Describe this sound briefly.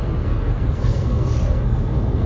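Steady low road and engine rumble inside the cabin of a moving stretch limousine. After a cut, a car engine runs outside.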